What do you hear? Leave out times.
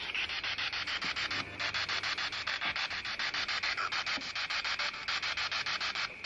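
SB7 spirit box sweeping through FM radio stations: a steady, choppy rasp of static.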